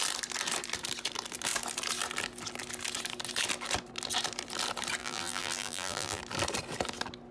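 A foil hockey trading-card pack being torn open and its wrapper crinkled, with the cards slid out and handled: a dense crackling that dies down about seven seconds in.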